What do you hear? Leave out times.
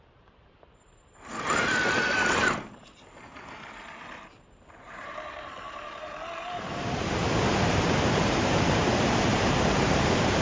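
A small RC car's electric motor running and revving, with gliding whines that rise and fall, broken by louder rushing bursts.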